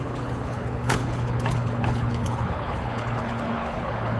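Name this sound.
door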